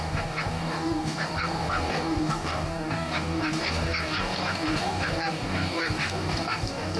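Mallard drake quacking in a steady run of short calls, a few a second.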